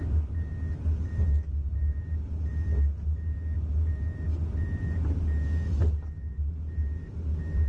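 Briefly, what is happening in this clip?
Komatsu hydraulic excavator's diesel engine running with a steady low rumble.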